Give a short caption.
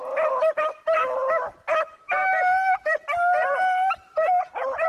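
A pack of beagles baying on a rabbit's scent trail, several voices overlapping in quick repeated barks with some longer drawn-out howls; the continuous cry means the hounds are running the track.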